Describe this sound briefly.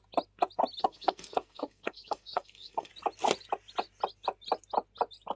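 Hen and her newly hatched chicks.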